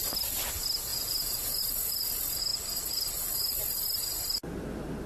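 Insects calling: a steady high-pitched hiss with a regular chirp repeating about three times a second. About three-quarters of the way through it cuts off abruptly to a quieter, low, steady hum.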